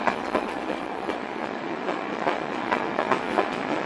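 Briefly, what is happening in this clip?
A passenger train of Deutsche Reichsbahn coaches rolling through the station tracks, the steel wheels clattering over the rail joints and points in a steady, irregular clickety-clack.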